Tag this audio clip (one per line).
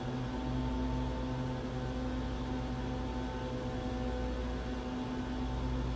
landscaping
engine
cutter
machines
motor
lawn
lawnmower